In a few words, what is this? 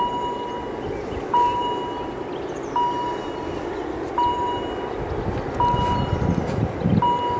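warning bell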